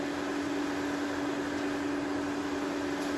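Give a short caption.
Forge furnace's electric air blower running with a steady hum.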